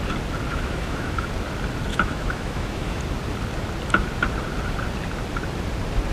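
Canoe paddling heard muffled through a camera's waterproof housing: a faint hiss with a sharp knock about every two seconds, from the paddles striking the canoe.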